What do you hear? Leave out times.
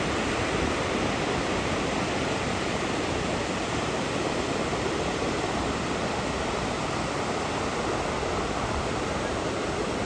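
Ocean surf breaking offshore on a wide sandy beach, heard as a steady, even wash of noise with no single wave crash standing out.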